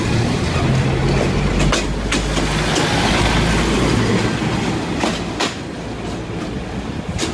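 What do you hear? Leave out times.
Passenger coaches of a departing train rolling past close by: a low rumble with wheels clicking over the rail joints.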